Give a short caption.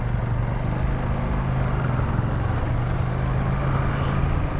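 Motorcycle engine running steadily at low speed while being ridden, with a constant rush of wind and road noise.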